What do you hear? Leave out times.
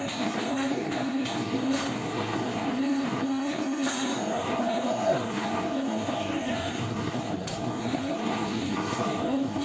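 Foundry machinery running with a steady, loud roar and a constant hum, with scattered light metallic clinks.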